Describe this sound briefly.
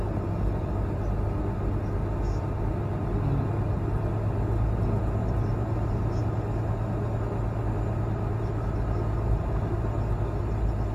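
Semi truck on the road: a steady low engine drone with road noise, unchanging throughout.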